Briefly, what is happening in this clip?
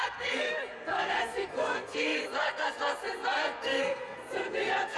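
A group of young women's voices chanting together in a celebration huddle, loud and rhythmic, with shouted rises.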